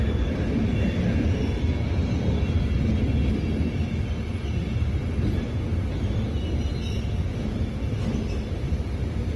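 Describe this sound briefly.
Trenitalia Intercity Notte passenger coaches rolling past on the near track: a steady rumble of wheels on rail.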